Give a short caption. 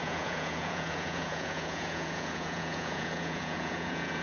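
Kubota BX23 subcompact tractor's three-cylinder diesel engine running as the tractor drives.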